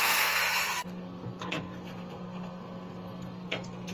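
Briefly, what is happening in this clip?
Magnetic-base drill boring into the steel column of a shop press.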